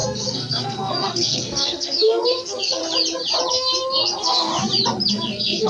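Birds chirping: a rapid, continuous chatter of short, high, falling chirps, with a few lower, drawn-out calls.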